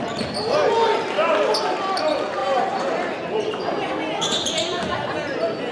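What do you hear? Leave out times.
A basketball being dribbled on a gym floor under steady crowd chatter, with short high sneaker squeaks, all echoing in a large gym.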